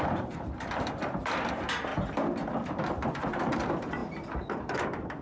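Cattle hooves clattering and thudding on the floor of a metal livestock trailer, with the trailer panels and a steel pipe gate banging and rattling in a string of knocks, the loudest right at the start.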